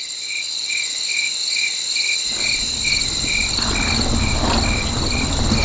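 Crickets chirping in a night chorus, a pulsed chirp about two and a half times a second over a steady high buzz, fading in. From about halfway through, a low rumble builds underneath.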